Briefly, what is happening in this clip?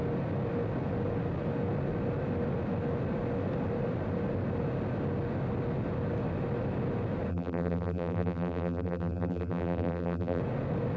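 Jet engine and airflow noise inside an Airbus A320's cabin, heard from a seat over the wing on the descent to landing: a loud, unchanging rush with a steady droning tone running through it.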